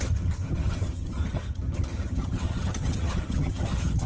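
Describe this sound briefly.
Quick footsteps on a gravel and dirt path, a steady run of short crunching strides, over a low rumble on the head-mounted camera's microphone.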